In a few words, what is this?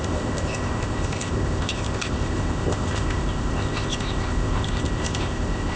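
spoon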